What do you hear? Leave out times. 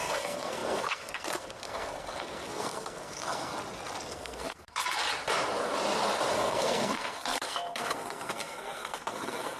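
Skateboard wheels rolling hard over concrete, broken by several sharp clacks of the board striking the ground.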